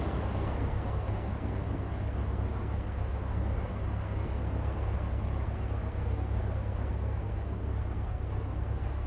新湖漁港, Jinhu Township - On the bank
On the bank, Waves and tides
Zoom H2n MS+XY
福建省, Mainland - Taiwan Border, 3 November 2014, 16:16